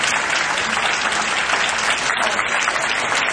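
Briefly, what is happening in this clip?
Large audience applauding steadily, swelling into a standing ovation.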